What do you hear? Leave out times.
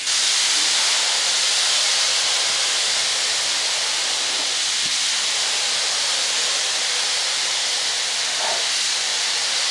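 Compressed-air spray gun with a top-mounted paint cup spraying primer.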